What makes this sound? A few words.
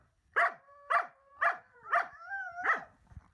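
dog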